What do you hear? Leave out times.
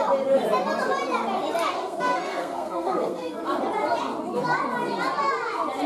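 Overlapping chatter of many people, with children's voices among them, running on without a break.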